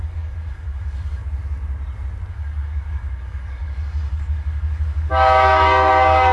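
Nathan Airchime K5LA five-chime locomotive air horn sounding its chord over a steady low rumble. A faint held chord dies away early, then a loud full blast comes in about five and a half seconds in and holds on.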